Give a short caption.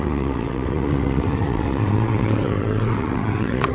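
Steady low hum of a motor vehicle's engine running.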